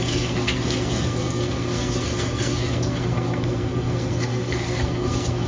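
Worcestershire sauce dribbled from the bottle onto a raw beef plate rib slab and spread with a gloved hand: faint wet drips and squishes over a steady low hum.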